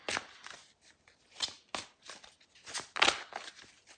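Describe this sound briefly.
A deck of tarot cards being shuffled and handled: a string of crisp, irregular card snaps and taps, with short pauses between them.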